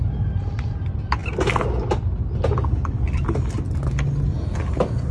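Scattered clicks and light knocks of a garden hose and its fitting being handled and loosened, a cluster of them about one and a half seconds in, over a steady low rumble from the phone being moved.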